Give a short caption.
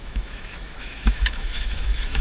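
Skis sliding and scraping over snow, with a steady low rumble of wind on the helmet camera's microphone.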